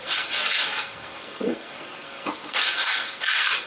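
A small paper packet of candy being shaken upside down over a plate, its contents rattling out in a few short bursts, the last near the end being the loudest.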